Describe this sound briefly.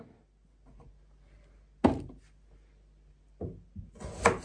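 Irregular knocks and thuds of food prep: potato pieces and a kitchen knife knocking on a plastic chopping board, and vegetables landing in a metal roasting tray, about nine separate knocks.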